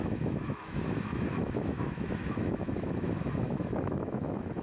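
Iron ore hopper wagons of a heavy freight train rolling past, a loud, continuous low rumble and rattle of steel wheels on the rails.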